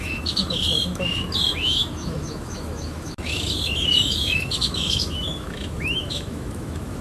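Birds chirping repeatedly in short, high calls and quick sweeping notes, several overlapping, over a low steady rumble. The sound drops out briefly a little before three and a half seconds in.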